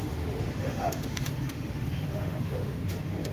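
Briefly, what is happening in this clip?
Outdoor street ambience: people talking in the background over a steady low rumble of traffic.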